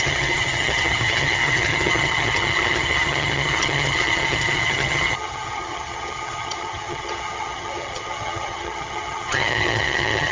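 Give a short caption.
Stand mixer's motor running steadily with a high whine as its flat beater mixes thick chocolate frosting.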